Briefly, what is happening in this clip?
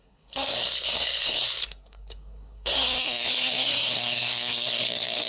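Small paper-cone loudspeaker driven far past its limit with a bass signal, giving out a loud, harsh, heavily distorted buzzing tone: the sound of a speaker being blown out.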